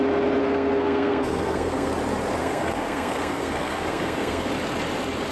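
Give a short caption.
A TYM compact tractor's diesel engine running under load, pulling a RhinoAg TS10 flexwing rotary cutter through tall Johnson grass: a steady machine drone with a constant hum from the cutter. The sound jumps abruptly in level and tone several times as the shots cut between camera positions.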